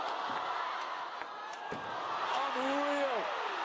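Table tennis ball struck back and forth in a fast rally, a string of sharp clicks from bats and table over steady crowd noise. About halfway through the clicks stop and a single long shout rises and falls as the point is won.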